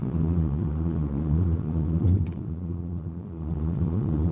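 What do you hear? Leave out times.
Car interior noise at highway speed: a steady low rumble of tyres, engine and wind.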